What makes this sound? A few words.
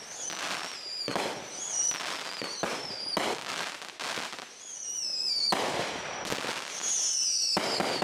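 firework cake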